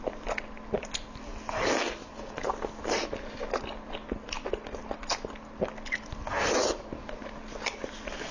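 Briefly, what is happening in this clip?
Close-miked eating sounds: a person biting into and chewing pan-fried buns, with many short wet mouth clicks and now and then a louder bite or crunch. A faint steady hum runs underneath.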